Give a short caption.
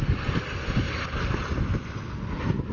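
Twin-engine business jet landing: a faint high engine whine over heavy wind buffeting on the microphone.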